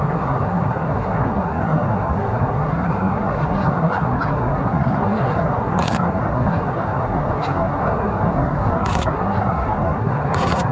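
Steady low outdoor background noise, with three sharp camera shutter clicks, one a little past halfway and two close together near the end, and a few faint, distant honks.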